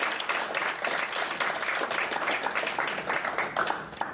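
Audience applauding, many hands clapping rapidly, dying away near the end.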